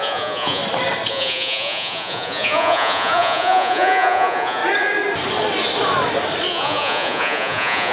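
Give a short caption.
Live game sound in a gym: a basketball bouncing on a hardwood court.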